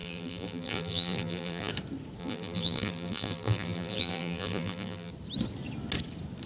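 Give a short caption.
Curved knife chopping into palmyra palm fruits (nungu) to open them.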